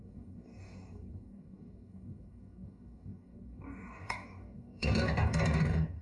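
A metal fork beating a raw egg in a glass bowl, clinking rapidly against the glass in a loud clatter that starts about four and a half seconds in, after a single light clink.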